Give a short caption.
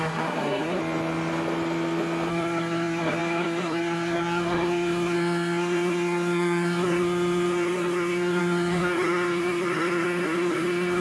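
Small motorboat engine running.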